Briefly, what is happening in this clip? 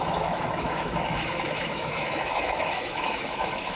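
Car driving slowly over a snow-covered lane, heard from inside the cabin: a steady mix of engine and tyre noise on snow.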